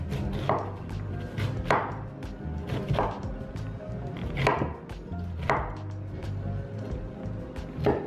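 Kitchen knife cutting florets from a cauliflower head on a wooden cutting board: six sharp knocks of the blade striking the board at uneven intervals, roughly one every one to two seconds.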